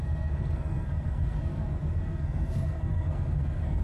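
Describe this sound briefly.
Dubai Metro electric train running between stations, heard from inside the carriage.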